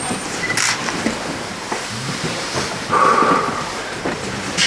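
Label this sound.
clicks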